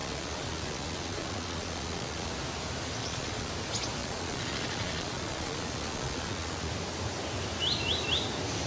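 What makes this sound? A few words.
wind and birds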